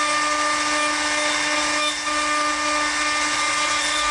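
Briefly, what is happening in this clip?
Multi-head 4-axis CNC wood router carving a wooden workpiece on its rotary axis. The high-speed spindles give a steady whine over a constant cutting noise from the bits in the wood.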